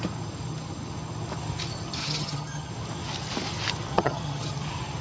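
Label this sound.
insects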